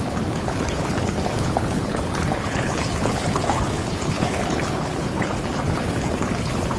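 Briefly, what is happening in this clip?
Breaded green tomato slices deep-frying in canola oil in an electric fry pan: a steady sizzle and bubble with scattered small crackles, sounding like the oil is cooling down a little.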